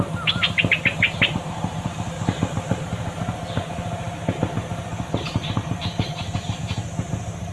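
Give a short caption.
Small birds chirping: a few low whistled notes.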